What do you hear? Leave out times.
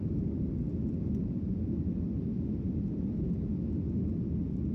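Boeing 737 jet engines heard from inside the passenger cabin: a steady, even low rumble that does not change.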